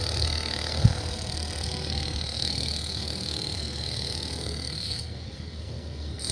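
A single dull thud about a second in, a sledgehammer blow on brickwork heard from afar. Behind it runs a steady high-pitched animal chorus that stops for about a second near the end and then starts again.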